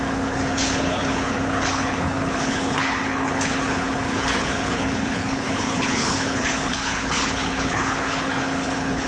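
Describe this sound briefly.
Ice hockey rink sound: skate blades scraping and carving the ice in short hissing strokes, with sticks and puck clacking, over a steady low hum.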